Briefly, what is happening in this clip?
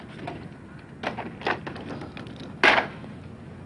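Clicks and knocks as a black hard-shell briefcase is handled and opened on a cane table.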